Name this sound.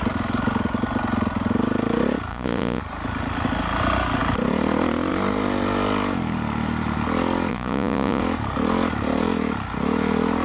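motorcycle engine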